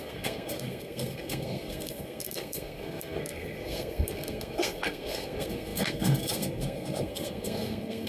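Small scattered clicks and ticks of a small screwdriver and tiny screws being worked into a servo mount bracket by hand, with a few louder clicks a little past the middle.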